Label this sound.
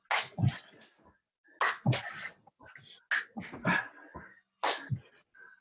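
push-ups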